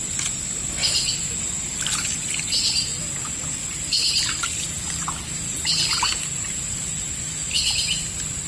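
A bird repeating the same short, high call about every one and a half seconds, over a steady thin high-pitched whine.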